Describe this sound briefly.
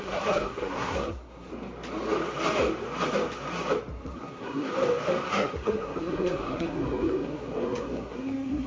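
Ninja Chef high-speed blender running on a low setting, churning frozen banana and pineapple chunks into a thick smoothie-bowl mix as a tamper pushes them into the blades.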